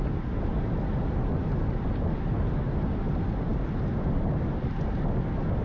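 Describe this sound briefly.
Steady, loud wind rush on the microphone of a camera carried on a moving road bicycle.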